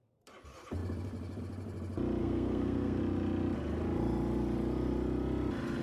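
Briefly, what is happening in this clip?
ATV (four-wheeler) engine started with the key.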